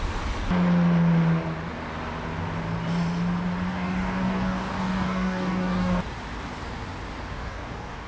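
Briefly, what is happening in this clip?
Performance cars driving off with their engines revving.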